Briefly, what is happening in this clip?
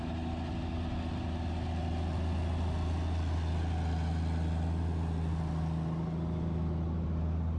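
Versatile 936 articulated four-wheel-drive tractor's Cummins 14-litre six-cylinder diesel running steadily with a low drone while pulling a seven-bottom moldboard plow through the ground.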